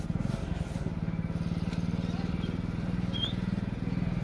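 Motor vehicle engine running steadily while under way, an even low pulsing hum, heard by someone riding on the vehicle.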